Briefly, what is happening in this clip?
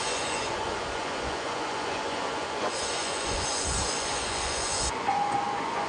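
Coal forge fire running hard under forced air: a steady rushing roar, with a high whine that fades in and out a few times.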